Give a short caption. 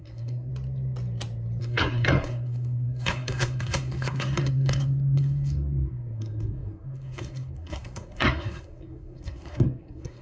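Tarot cards being shuffled and dealt onto a wooden tabletop: sharp taps and slaps as cards are set down, with short rustling bursts of shuffling.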